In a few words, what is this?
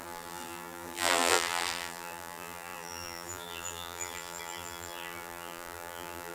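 cast net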